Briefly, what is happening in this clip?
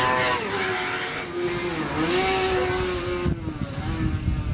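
Four-stroke sport motorcycles on a race track passing at speed, their engines revving up and down through the gears with the pitch rising and falling as each bike goes by. Several passes follow one another.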